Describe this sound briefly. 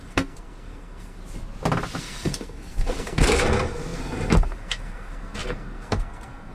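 Handling noises.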